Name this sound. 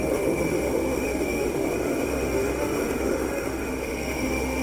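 rotary axis motor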